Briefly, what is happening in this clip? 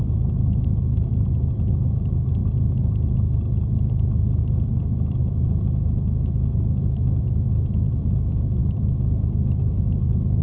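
Cessna 310 twin piston engines heard from inside the cabin, a steady low drone.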